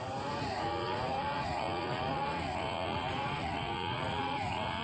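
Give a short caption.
Stihl 070 two-stroke chainsaw running at full throttle while ripping a log lengthwise.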